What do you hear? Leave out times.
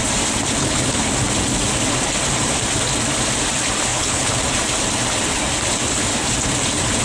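Heavy rain falling steadily.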